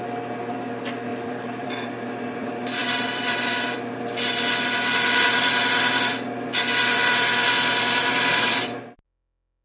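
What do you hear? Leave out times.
Wood lathe running with a steady motor hum, spinning a segmented wood blank.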